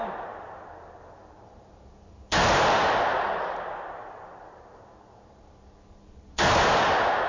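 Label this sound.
handgun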